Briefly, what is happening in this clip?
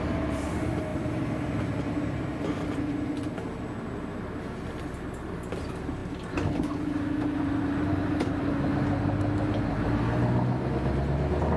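Scania 4-series V8 diesel truck engine running under way, heard from inside the cab, its revs climbing and dropping several times.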